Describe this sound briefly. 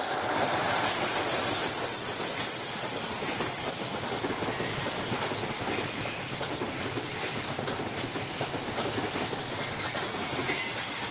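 A JR Freight EF66 electric locomotive and its long train of container wagons passing close by on a curve. The wheels make a steady rolling din with high-pitched wheel squeal on the curve.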